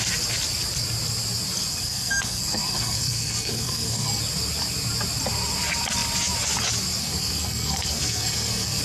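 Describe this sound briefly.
Steady, high-pitched drone of insects.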